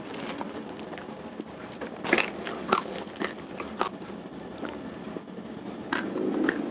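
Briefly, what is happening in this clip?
Raw Rojolele rice grains crunching between the teeth as a man chews.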